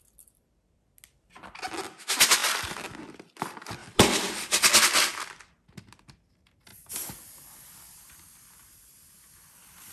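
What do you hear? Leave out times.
Rubber balloons handled and squeezed as they are emptied into a bowl of slime: loud bursts of crackling, rubbing noise.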